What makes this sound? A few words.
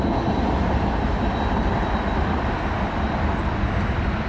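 traffic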